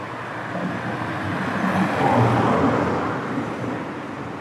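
A car driving past, its tyre and engine noise swelling to a peak about halfway through and then fading away.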